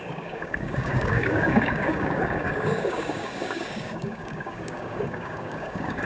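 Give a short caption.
Scuba regulator breathing heard underwater.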